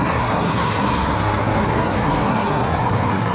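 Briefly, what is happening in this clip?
Road traffic going by.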